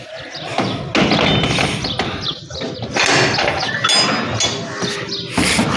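Metal grille security door and its barrel-bolt latch being handled: a few metallic clicks and knocks, the sharpest about half a second in and about two and a half seconds in, with a brief squeak near the middle.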